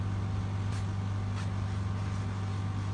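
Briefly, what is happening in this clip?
Steady low electrical hum of aquarium equipment.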